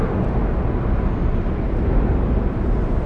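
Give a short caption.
Steady low rumble of a ro-ro passenger ferry's engines as it sails away.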